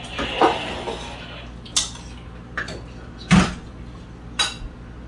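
Cutlery clinking against ceramic bowls and plates during eating: about five separate sharp clinks, the loudest about three seconds in.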